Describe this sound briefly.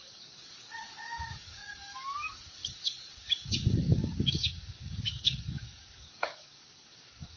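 A rooster crowing.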